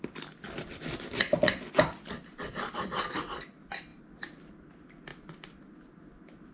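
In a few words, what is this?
knife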